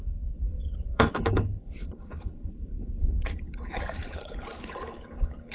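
Water splashing and lapping against a kayak, with a few sharp knocks against the boat, over a low rumble of wind on the microphone.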